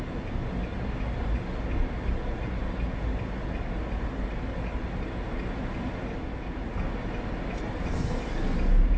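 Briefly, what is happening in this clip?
Car driving on the road: a steady low rumble of tyres and engine that swells a little now and then.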